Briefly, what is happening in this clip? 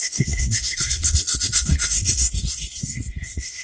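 Steel kerambit blade stroked quickly back and forth on a whetstone, a steady run of rasping scrapes of metal on stone as the edge is honed sharp.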